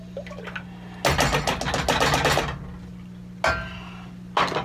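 Kitchen containers handled on the counter: a rapid clicking rattle for about a second and a half, then two sharp knocks about a second apart.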